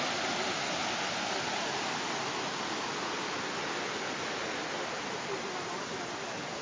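Rushing water of a forest waterfall cascade on a mountain stream, a steady full hiss that grows a little fainter toward the end.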